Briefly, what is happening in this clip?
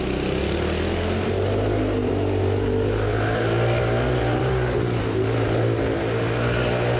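Pit bike engine running steadily while being ridden, its pitch rising and falling a little as the throttle is worked.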